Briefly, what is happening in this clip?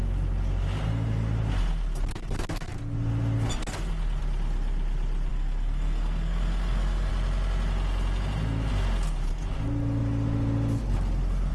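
Case 580 Super K backhoe's diesel engine running, heard from inside the cab, pulling harder in short spells as the backhoe hydraulics are worked.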